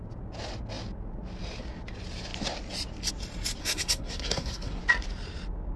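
A hand with a cloth rubbing and smoothing a wet cement surface: a run of short swishing scrapes that come thicker and faster in the middle, with one sharp click near the end.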